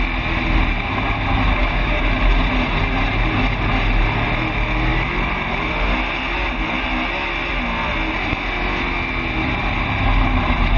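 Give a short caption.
Dirt-track race car engine at racing speed, heard from inside the cockpit, its pitch rising and falling over and over as the car runs laps, under a constant rush of wind and track noise.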